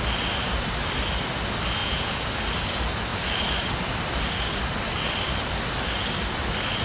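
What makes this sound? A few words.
birds and insects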